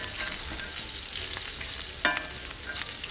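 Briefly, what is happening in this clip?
A thick bone-in ribeye sizzling and crackling steadily in butter in a cast iron skillet as it is basted with a spoon.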